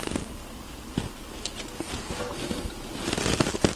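Scissors snipping through monofilament nylon fishing-net mesh, a string of short sharp clicks that come faster near the end, over the light rustle of the handled netting.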